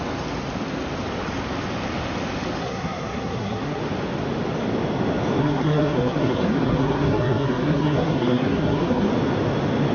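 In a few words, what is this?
traffic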